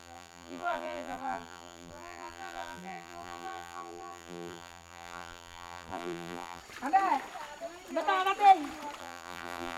Malobbi, Suriname - women from Mailobbi walking to their fields
women from Mailobbi walking to their fields